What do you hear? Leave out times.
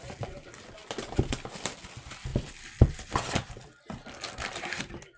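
Plastic shrink-wrap being torn off a cardboard trading-card box and the foil packs pulled out, a long run of crinkling and rustling with small clicks.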